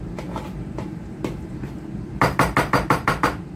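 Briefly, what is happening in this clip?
Metal spoon stirring and scraping thick cookie dough in a plastic mixing bowl: soft, irregular scrapes and clicks over a steady low hum.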